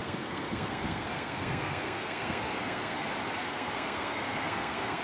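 Sea waves breaking on a sandy beach: a steady rush of surf.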